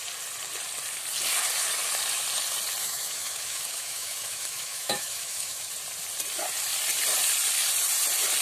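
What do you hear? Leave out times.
Hot oil in a karahi crackling softly.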